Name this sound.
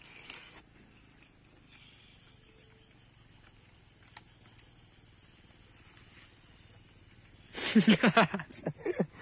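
man's voice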